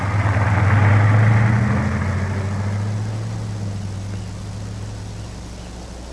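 A car drives off over a dirt lot: its engine hum and tyre noise are loudest about a second in, then fade as it moves away.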